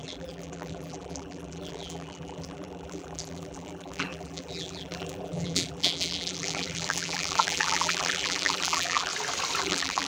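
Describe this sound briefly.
Samosas deep-frying in hot oil in a metal kadai, a steady sizzle and crackle.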